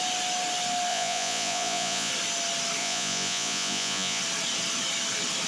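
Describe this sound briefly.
Model gas-turbine jet engine with a four-stage axial compressor and single-stage turbine running steadily, with a loud rushing hiss and a steady whine.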